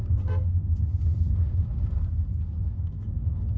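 Hyundai Creta driving on a forest ghat road: a loud, steady low rumble of engine and road noise.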